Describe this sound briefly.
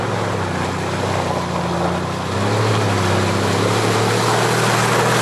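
4x4 SUV engines running as the vehicles drive through a flooded, muddy track, with tyres splashing through water.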